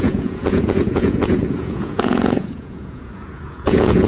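A 191-shot consumer firework cake firing rapid shots, about five or six a second, each a sharp bang. A short dense rattle comes just after two seconds in, then a lull, then a loud new volley of bangs near the end.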